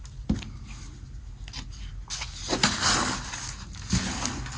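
Loose, gritty seed compost rustling and crunching as a small plastic plant pot is scooped through a pile of it and filled by hand, with a few sharp knocks.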